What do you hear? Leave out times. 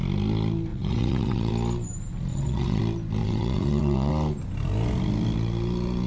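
Off-road buggy engine heard from the driver's seat, running under load up a steep dirt climb; its pitch rises repeatedly, dropping briefly several times as the throttle is let off and opened again.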